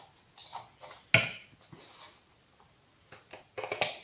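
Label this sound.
scissors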